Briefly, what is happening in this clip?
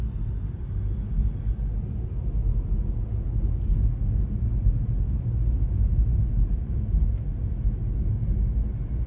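MG Hector SUV driving along a road, a steady low rumble of road and engine noise.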